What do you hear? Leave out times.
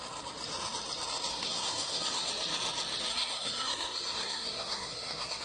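Model of a Pennsylvania Railroad steam locomotive hauling a long string of freight cars past on the layout track.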